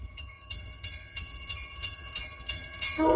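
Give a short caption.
Diesel freight locomotives approaching and sounding a multi-chime air horn in the grade-crossing pattern.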